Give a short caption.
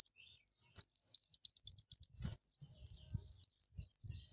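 Kolibri wulung (Van Hasselt's sunbird) singing: fast, high-pitched phrases of rapid notes, repeated almost without a break and separated by short pauses. Faint low knocks sound underneath.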